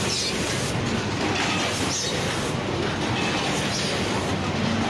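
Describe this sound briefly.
Automatic packaging line running.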